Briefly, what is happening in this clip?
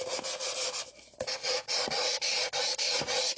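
White paper cups rubbed and twisted against each other by hand: a continuous dry, scratchy papery rubbing.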